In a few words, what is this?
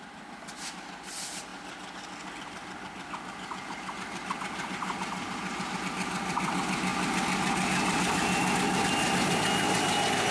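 train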